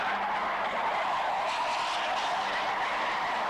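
A pack of superbanger stock cars racing on an oval track: a loud, steady din of several engines under hard throttle, its pitch dipping and rising as the cars go through the bend.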